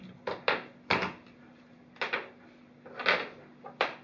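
Plastic clamp meter and its test leads being handled and set down on a ceramic tile floor: a string of irregular hard clacks and knocks, about eight in all.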